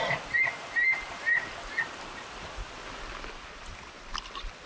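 Bull elk bugling: the tail of a high whistled note over a lower growl, then four short chuckles about half a second apart.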